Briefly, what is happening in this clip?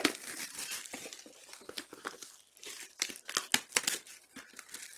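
Trading-card pack wrappers, 2020 Panini Select soccer packs, being torn open and crinkled by hand, with cards and plastic handled in between.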